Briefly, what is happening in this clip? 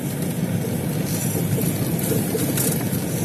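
Steady low rumble of a car driving, engine and tyre noise heard from inside the cabin on a snow-covered road, growing slightly louder over the stretch.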